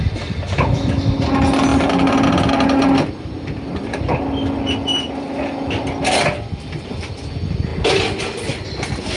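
Electric rebar bending machine running. Its motor hums steadily, loud for a couple of seconds and then quieter, and several sharp metallic clanks of steel bar follow in the second half.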